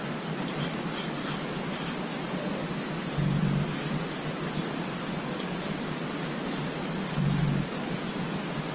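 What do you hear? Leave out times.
Steady faint background hiss.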